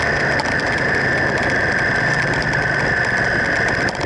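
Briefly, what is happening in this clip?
1979 Honda CX500's V-twin engine running while the motorcycle is ridden.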